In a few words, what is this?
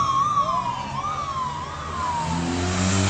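siren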